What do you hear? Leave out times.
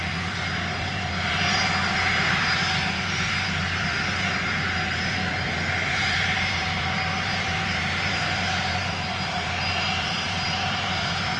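Steady riding noise from a camera on the handlebars of a moving vehicle.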